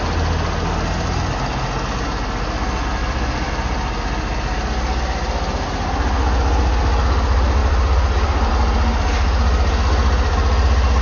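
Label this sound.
scooter engine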